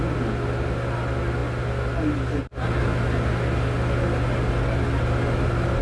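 Room tone: a steady low hum with a faint hiss, cut by a split-second dropout about two and a half seconds in.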